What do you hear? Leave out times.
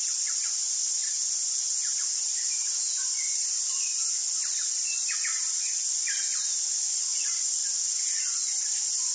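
A steady, high-pitched chorus of insects, with many short bird chirps coming and going.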